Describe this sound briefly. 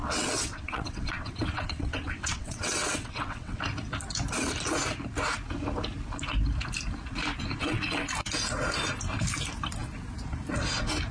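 Close-miked wet eating sounds of thick saucy noodles: a steady run of short smacking clicks from chewing, broken by several longer slurps.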